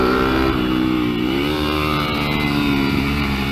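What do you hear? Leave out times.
A small mini-bike engine heard onboard at racing speed, running hard, its pitch climbing under throttle and dropping back many times as it laps the track.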